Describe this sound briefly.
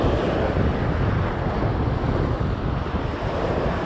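Sea waves surging and breaking against a concrete sea wall, with wind buffeting the microphone. The wash swells and eases in irregular surges.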